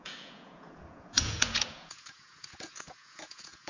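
Click-type torque wrench tightening a cylinder head nut: a few sharp, loud clicks about one and a half seconds in as it reaches the set torque, then a quick run of ratchet clicks as the wrench is swung back.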